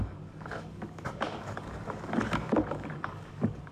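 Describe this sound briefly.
Dry sand-cement chunks being crushed and crumbled by hand.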